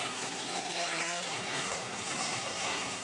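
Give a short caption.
Several dirt-track race cars' engines revving hard together, their pitches wavering up and down as the cars accelerate, lift and shift around the dirt circuit.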